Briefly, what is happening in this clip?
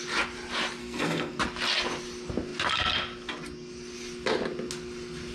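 Tools and parts being handled on a tractor's sheet-metal platform: scattered scrapes and knocks.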